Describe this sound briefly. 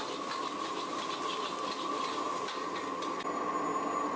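Stir-frying in an iron wok: oil sizzling as a metal ladle scrapes and tosses chopped green and dried red chilies.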